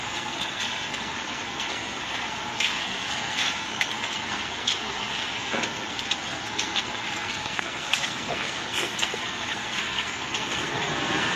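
Transit concrete mixer truck running steadily as it discharges wet concrete down its chute, with scattered short clicks from hand tools. The sound grows louder near the end.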